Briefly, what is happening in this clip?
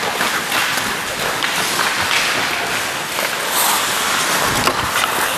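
Ice hockey skates carving and scraping across rink ice at speed, with scattered sharp clicks and knocks.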